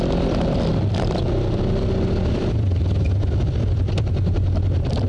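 Off-road vehicle engine running under throttle on a dirt trail. Its engine speed rises and falls, holds a lower steady note through the middle and picks up again near the end. Scattered sharp clicks and knocks sound over it.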